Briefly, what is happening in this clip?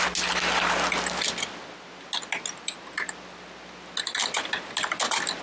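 Computer keyboard being typed on in short runs of key clicks: a stretch of typing, a pause with a few single keystrokes.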